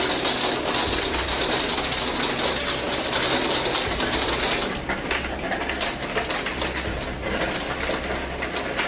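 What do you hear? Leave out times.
Strong storm wind buffeting the microphone in gusts.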